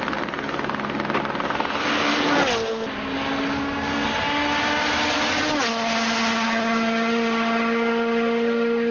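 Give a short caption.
Rally cars' engines running hard at high revs, each note held fairly steady.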